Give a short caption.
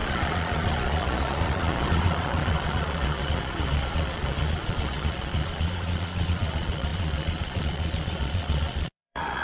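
Road traffic on a town street: cars driving past with a steady low rumble of engines and tyres.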